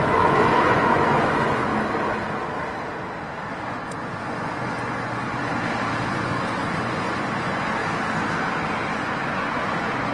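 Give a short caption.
Gulfstream G550 business jet's Rolls-Royce BR710 turbofans on landing.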